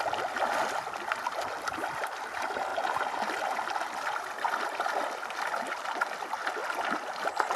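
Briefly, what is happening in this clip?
Pond water splashing and gurgling steadily.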